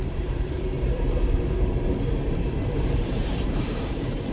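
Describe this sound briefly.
Low rumble of an empty CSX coal train's hopper cars rolling past, heard muffled from inside a car.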